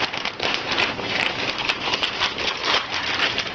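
Newspaper sale flyer rustling and crackling as it is folded and handled: a continuous run of paper crinkles.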